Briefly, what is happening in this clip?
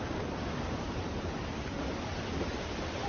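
Ocean surf: a steady rushing wash.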